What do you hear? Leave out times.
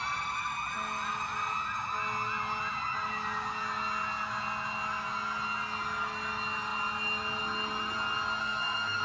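Several fire truck sirens sounding at once, their slow wails rising and falling out of step with each other.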